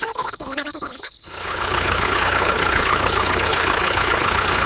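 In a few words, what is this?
tractor engine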